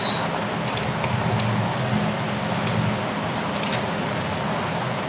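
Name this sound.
computer mouse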